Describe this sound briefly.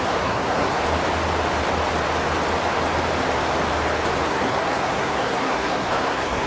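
Steady rain falling on a house roof (not a metal one), heard from inside the attic underneath it: an even, unbroken hiss of drops on the roofing.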